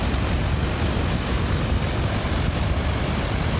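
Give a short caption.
Steady rushing roar of a mountain waterfall cascading over rocks, with wind rumbling on the phone's microphone.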